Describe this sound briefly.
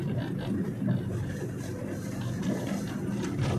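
Steady low rumble of a car's engine and tyres, heard from inside the cabin while driving.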